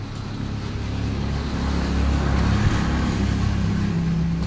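A motor vehicle passing by: a low engine rumble with road noise that swells to its loudest about halfway through and fades again.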